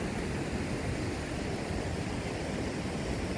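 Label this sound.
waterfall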